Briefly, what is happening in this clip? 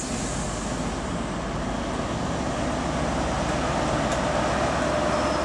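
An InterCity 125 high-speed train with Class 43 diesel power cars pulls slowly into a station, its wheels and brakes squealing over a continuous rumble. The sound grows louder as the rear power car draws level.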